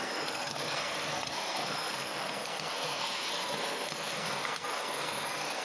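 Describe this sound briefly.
Vacuum cleaner running steadily: a continuous rushing hiss with a thin steady whine through it.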